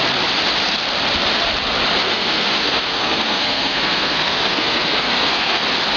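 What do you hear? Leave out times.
Fast-flowing river rushing past the bank: a steady, even hiss of moving water.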